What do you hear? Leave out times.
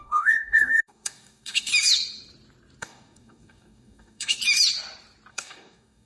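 Lutino cockatiel whistling a tune in three phrases, with a few sharp clicks between them.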